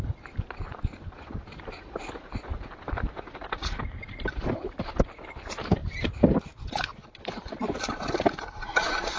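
Footsteps on a gravel road with trekking poles striking the ground: a run of uneven clicks and scrapes.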